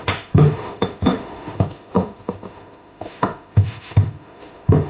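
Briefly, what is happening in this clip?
Rolling pin rolling out a sheet of fondant on a worktop: irregular rubbing and knocking strokes of the pin against the surface.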